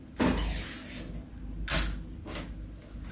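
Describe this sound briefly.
Plastic carrier bag and insulation tape being handled as the bag is taped tight over a toilet rim.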